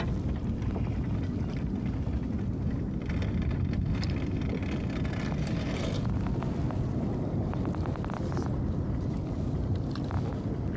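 Steady low wind rumble on the microphone, with scattered small clicks and a short run of rapid ticks about seven and a half seconds in.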